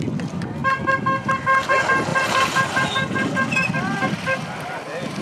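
A vehicle horn honking in a quick string of short beeps at one steady pitch for about four seconds, starting about half a second in, over crowd chatter.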